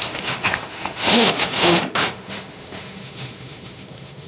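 Cardboard packaging scraping and rustling as ceiling-fan blades are slid out of their box: rough scrapes through the first two seconds, two of them louder, then quieter handling.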